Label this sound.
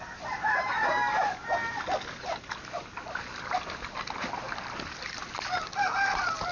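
rooster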